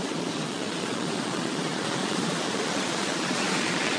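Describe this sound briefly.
Ocean surf breaking close by and its foam washing up the sand in a continuous rushing hiss that swells and eases with each wave.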